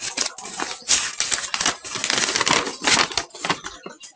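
Folded paper instruction sheet being unfolded and flattened by hand: an irregular run of crinkling and rustling crackles that thins out near the end.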